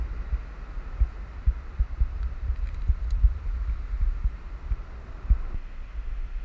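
Irregular low thumps and rumble of wind buffeting and handling on an action camera's microphone, over a faint steady hiss of surf.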